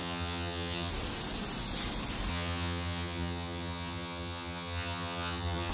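Steady hiss of a rain-wet street: tyres on wet asphalt, with a low hum underneath.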